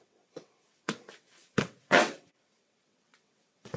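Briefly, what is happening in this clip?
A soccer ball being tapped, kicked and bounced on a hard floor, with feet stepping and scuffing, in irregular spells of knocks and thumps.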